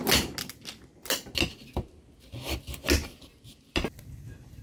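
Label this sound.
knife cutting vegetable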